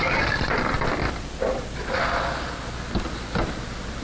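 Light knocks and clicks of glass lab apparatus being handled as a pressure-gauge thermometer bulb is moved between cold-bath beakers, with brief hissy rustles and two sharp clicks near the end.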